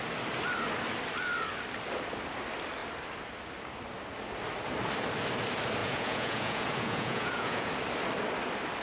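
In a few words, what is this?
ocean waves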